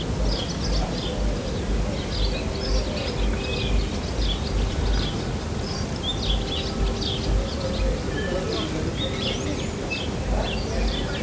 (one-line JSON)
{"title": "Chemin des Sablons, La Rochelle, France - helicopter passage seveso district", "date": "2020-04-11 19:19:00", "description": "helicopter passage seveso district then sounds of the avifauna district of spring\nORTF DPA 4022 = Mix 2000 AETA = Edirol R4Pro", "latitude": "46.17", "longitude": "-1.21", "altitude": "10", "timezone": "Europe/Paris"}